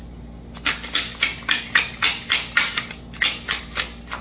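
A deck of oracle cards being shuffled in the hands: a quick, even run of sharp card slaps, about four a second, starting about a second in.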